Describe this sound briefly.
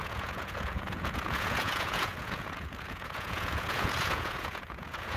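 Speedboat running at high speed.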